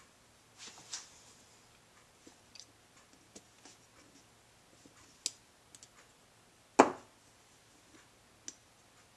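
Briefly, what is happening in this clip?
Scattered small clicks and taps of a Honda Z50A carburetor and its small parts being handled and fitted by hand.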